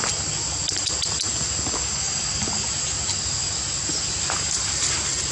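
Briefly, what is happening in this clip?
Steady insect chorus, a continuous high buzz at two pitches, with scattered faint ticks and rustles.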